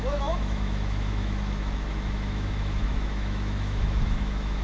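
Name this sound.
truck engine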